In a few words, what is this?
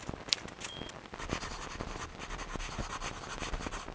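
crackle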